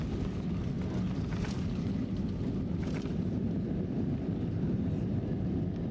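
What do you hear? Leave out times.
Cabin roar of an easyJet Airbus A320-family jet touching down and rolling out with its spoilers raised: a loud, steady low rumble of engines and wheels on the runway.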